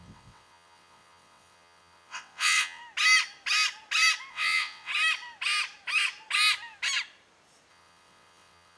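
Malabar pied hornbill calling: a run of about ten loud notes, roughly two a second, each rising and falling in pitch. It starts about two and a half seconds in and stops after about five seconds.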